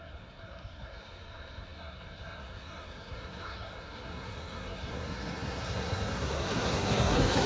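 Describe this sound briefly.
JR Freight EF65 electric locomotive approaching and passing, hauling a long train of Koki container wagons.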